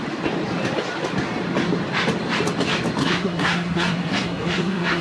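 Union Pacific passenger cars rolling past on the rails, their wheels clicking over the rail joints; a quick run of clicks, about five a second, starts about two seconds in, over a rolling rumble and a steady low hum.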